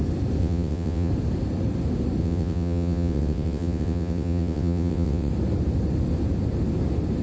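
Steady low rumble of a jet airliner's engines and rushing air, heard from inside the passenger cabin during the approach to land, with a faint click shortly after the start.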